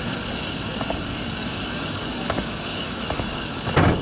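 A car door shut once with a solid thump about four seconds in, over a faint steady background hiss.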